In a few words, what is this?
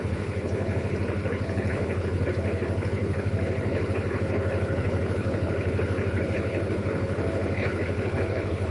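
diesel locomotive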